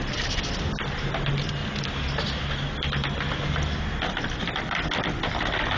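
Black Labrador puppies scuffling at play, claws clicking and scratching on a hard floor: scattered ticks at first, thickening into a quick flurry in the second half, over a faint steady low hum.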